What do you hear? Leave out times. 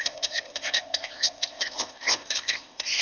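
Cormorant chicks begging with rapid, high-pitched squeaky calls in quick runs.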